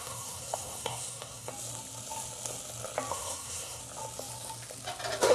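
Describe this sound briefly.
A wooden spoon stirring diced vegetables sautéing in an enameled cast-iron pot: a steady sizzle.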